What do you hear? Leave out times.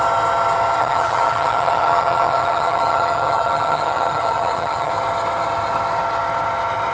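Model diesel locomotive's sound system.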